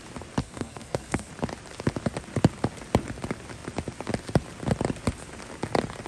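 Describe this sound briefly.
Steady rain falling, with frequent sharp taps of drops landing close by.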